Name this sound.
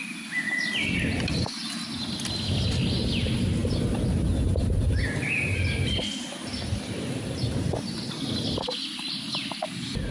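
animal calls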